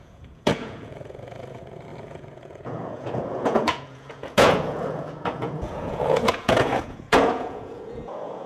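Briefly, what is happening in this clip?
Skateboard wheels rolling over concrete and pavement, broken again and again by the sharp cracks of tail pops and the slaps of the board landing, as one trick follows another.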